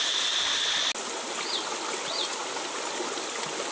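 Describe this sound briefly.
River water running steadily.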